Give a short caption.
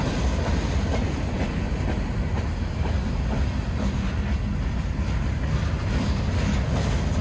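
Norfolk Southern freight train cars rolling past close by: a steady, loud low rumble with repeated clicking from the wheels on the rails.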